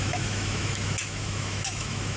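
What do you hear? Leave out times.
Wire balloon whisk beating raw eggs in a large steel bowl, its wires clicking against the metal at irregular moments, about a dozen times. A steady low hum, like a fan, runs underneath.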